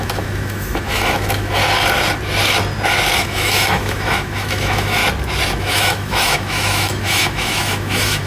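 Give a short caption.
Large kitchen knife sawing sideways through a baked sponge cake, a run of rasping back-and-forth strokes.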